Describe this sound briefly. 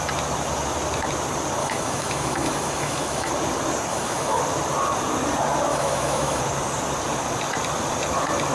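Steady high-pitched insect trill, with a few faint sharp clicks scattered through it.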